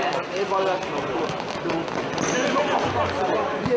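A futsal ball being kicked and striking the hall floor: a few sharp thuds, the loudest about two and a half seconds in. Voices from players and spectators continue underneath.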